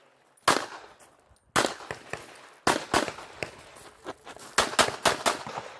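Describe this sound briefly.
Semi-automatic pistol fire on a competition stage: sharp shots in fast strings and pairs, broken by short pauses as the shooter moves between firing positions.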